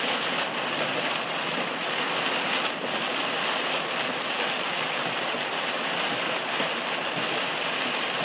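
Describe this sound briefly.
Heavy rain falling on a moving car's windshield and roof, heard from inside the car together with tyre spray on the wet highway: a steady, even hiss.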